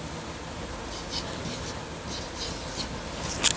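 A marker pen drawn across a whiteboard: a series of faint, short strokes as circles are drawn around words.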